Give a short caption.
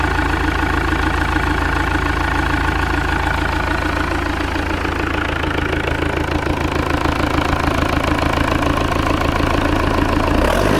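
Yanmar 4LHA-STP four-cylinder turbocharged marine diesel running on a test stand: idling steadily.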